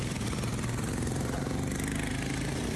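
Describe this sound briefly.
Motorcycle engines running steadily as luggage-laden motorcycles ride past on a dirt track.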